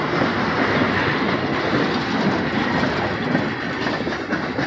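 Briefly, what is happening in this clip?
Freight train of coal hoppers and gondolas rolling past on newly laid track: a steady rumble and rattle of wheels and car bodies.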